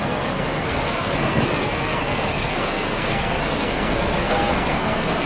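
Shallow river rapids rushing steadily over rocks and a low weir.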